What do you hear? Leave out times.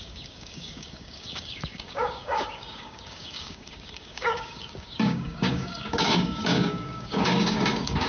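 A wire cooking grate set onto a steel charcoal grill made from old water boilers.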